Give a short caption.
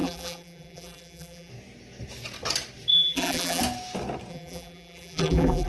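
A few scattered knocks and clatter.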